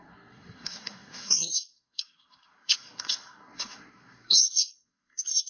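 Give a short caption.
Young long-tailed macaque crying.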